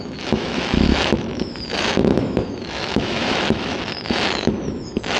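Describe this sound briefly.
Fireworks display.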